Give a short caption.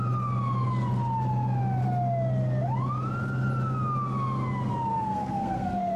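Fire truck siren wailing, heard from inside the cab.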